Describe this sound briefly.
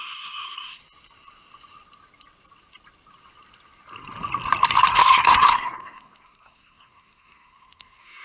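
Scuba breathing through a regulator underwater.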